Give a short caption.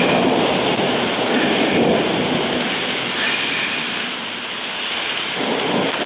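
Rain falling steadily during a thunderstorm, with thunder rumbling. The sound eases a little.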